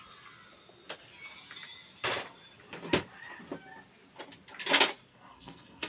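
Dishes clattering as they are taken out of a plastic dish rack: several short, sharp clatters, the longest just after four and a half seconds in.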